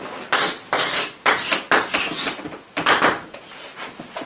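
Chalk writing on a blackboard: an irregular run of short scratches and taps, several a second, with a brief pause about three seconds in.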